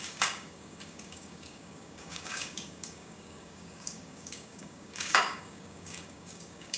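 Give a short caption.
Light clinks, taps and scrapes of a knife and cake pieces against a glass baking dish and a plastic plate as cut cake is served.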